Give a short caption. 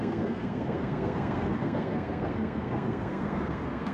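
A goods train's wagons and brake van rolling past on steel rails.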